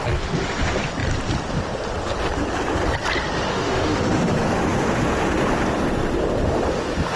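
River water rushing around a paddled raft, with a few brief splashes and wind buffeting the microphone.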